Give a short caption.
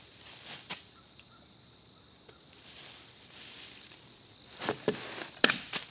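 Footsteps crunching through dry fallen leaves and sticks on a forest floor, with a few sharp twig snaps.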